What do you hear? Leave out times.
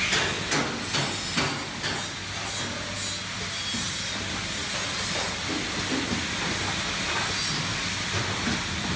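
Triangle nylon tea bag packing machine running: a steady hum and hiss.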